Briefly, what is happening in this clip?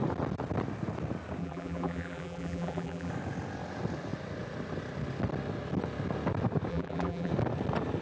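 Motorcycle being ridden at road speed: wind buffeting the microphone over the steady drone of the engine.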